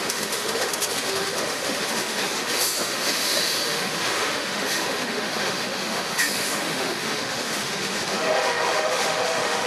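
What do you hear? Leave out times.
Quebec Gatineau Railway freight cars rolling past close by, wheels clattering over the rail joints.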